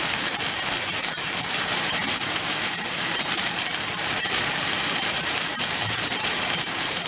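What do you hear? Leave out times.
Chicken breasts sizzling steadily in hot oil in a nonstick frying pan.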